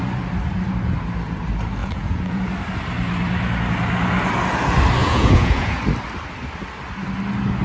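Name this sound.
car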